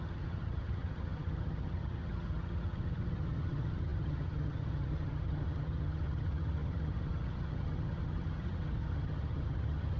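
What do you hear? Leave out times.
Car engine idling steadily, a low even hum with an airy hiss above it and no changes in pitch or revs.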